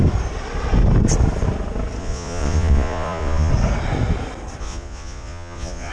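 Snow shovel scooping and pushing through deep drifted snow in several uneven strokes, with low wind rumble on the microphone.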